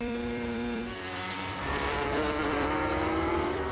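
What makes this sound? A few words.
motorcycle engine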